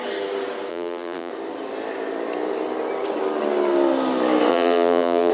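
Another vehicle's engine running nearby, its pitch slowly falling and rising again, with a couple of light clicks as the valve cover is fitted.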